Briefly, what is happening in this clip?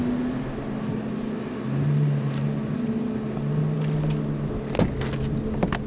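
Electric bow-mounted trolling motor on a bass boat humming steadily, its pitch shifting from time to time.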